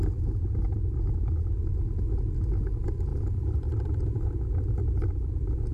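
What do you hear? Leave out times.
Steady wind rumble buffeting the microphone of a camera riding along on a moving bicycle.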